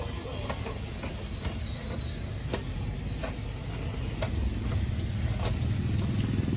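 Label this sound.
tongs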